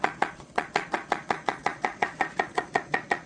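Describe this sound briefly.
Kitchen knife slicing red kapya peppers into rings on a wooden cutting board.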